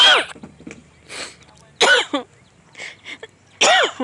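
A woman sobbing: three sharp, high-pitched cries about two seconds apart, each rising then falling in pitch and breaking off quickly.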